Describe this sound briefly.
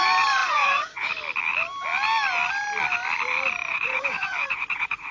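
A dense chorus of frogs croaking, steady and loud, as in a plague of frogs.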